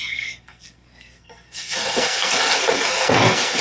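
Plastic bags rustling and being handled in a refrigerator's bottom drawer as bagged fish is pulled out, starting about two seconds in, with one sharp knock near the end.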